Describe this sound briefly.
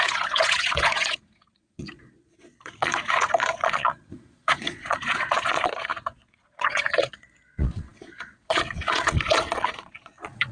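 Muddy water sloshing and splashing in a plastic tub as hands squeeze, break and crumble lumps of wet red dirt.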